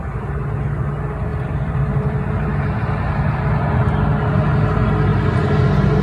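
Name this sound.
vehicle engine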